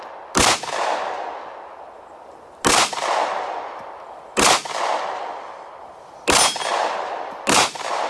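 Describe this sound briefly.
Pistol fire.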